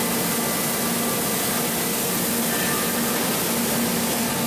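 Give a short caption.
Paint spraying in a spray booth: a steady hiss of spray guns with the booth's machinery humming under it, as gas cylinders are painted.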